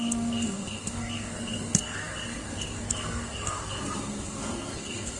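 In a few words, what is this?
cricket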